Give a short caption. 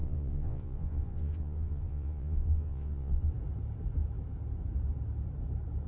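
Steady low rumble of a car driving at speed, road and engine noise heard from inside the cabin.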